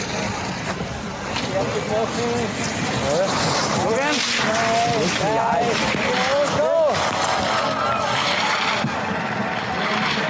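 Giant slalom skis carving and scraping over hard snow in rhythmic surges of hiss as the racer turns through the gates, with spectators shouting and cheering in short rising-and-falling calls in the middle of the stretch.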